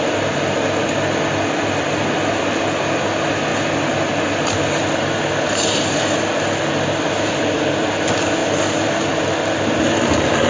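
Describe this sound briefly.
Steady whirr of an electric fan running, with a few clinks of steel kitchen utensils being handled.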